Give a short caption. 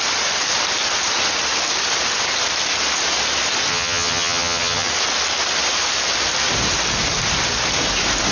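Steady rain falling, an even dense hiss of drops on hard surfaces.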